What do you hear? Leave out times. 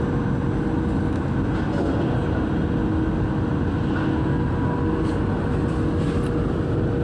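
Steady hum and rumble of a Santiago Metro NS16 train, with a constant mid-pitched tone running through it, the train standing at the platform before its doors close.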